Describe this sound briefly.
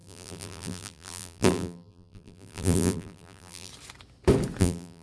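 Plastic parts bags holding transmission seals and bearings being handled on a table: crinkling and rustling in several short bursts, with light knocks as the packages are moved and picked up.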